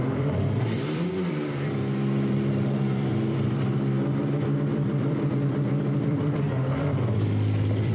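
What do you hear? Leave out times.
Demolition-derby minivan engines held at high revs, rising and falling in several swells as the cars push against each other with wheels spinning in the dirt, with an occasional bang from a hit.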